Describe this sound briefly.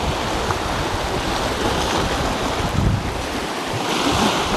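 Sea surf washing over shoreline rocks, with wind buffeting the microphone.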